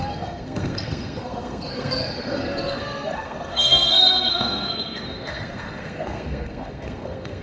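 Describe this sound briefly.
Basketball game on a hardwood gym floor: a ball bouncing, sneakers squeaking and background chatter.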